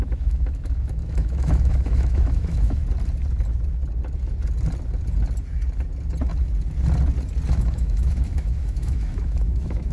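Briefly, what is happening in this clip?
Jeep Wrangler driving along a sandy dirt trail, heard from inside the cabin: a steady low engine and tyre rumble with frequent light knocks and rattles from the bumpy track.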